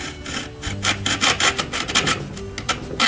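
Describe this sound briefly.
Hacksaw cutting through the edge of a refrigerator door shelf retainer bar in quick back-and-forth strokes.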